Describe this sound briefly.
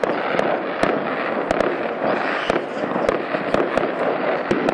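Fireworks display.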